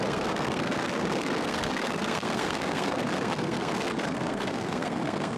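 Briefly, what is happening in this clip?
Heavy wind roar buffeting the microphone of a phone held out of an open car window at highway speed, mixed with road noise.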